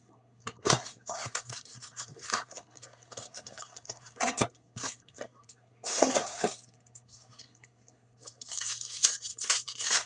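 Foil hockey card pack wrappers being torn open and crinkled, with packs and cards handled, in irregular bursts of crackling and rustling. A faint steady electrical hum runs underneath.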